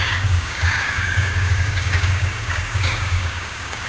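Low, steady hum with faint hiss: the background tone of the lecture-hall recording, with no speech.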